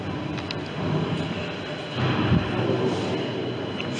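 Steady rumbling handling noise from a camera being carried along a walkway, with one low thump a little past halfway.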